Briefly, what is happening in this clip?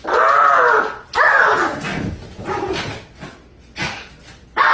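Small fluffy dog whining and yelping in several drawn-out calls that waver in pitch, with short sharp clicks between them as it paws at a glass door.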